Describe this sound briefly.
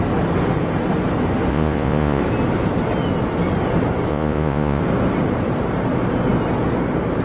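Motor vehicle running: steady engine and road noise with a low hum.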